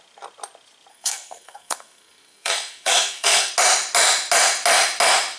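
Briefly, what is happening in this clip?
Hammer blows on a steel bearing-race driver, driving a tapered steel bearing race into a Porsche 944 aluminum front wheel hub.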